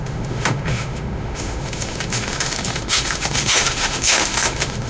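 Wrapper of a 2019 Donruss Diamond Kings baseball card pack being torn open and crinkled by hand, with a few sharp crackles about three to four and a half seconds in.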